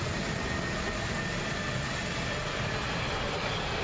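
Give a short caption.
Electric-hauled intermodal freight train of container and swap-body wagons rolling past close by, a loud steady rumble and clatter of wheels on the rails with high-pitched wheel squeal running over it.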